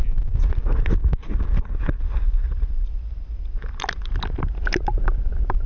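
Water splashing and sloshing in two bursts, about a second in and again about four seconds in, as a bass is lowered into the water by hand and released, over a steady low rumble of wind on the microphone.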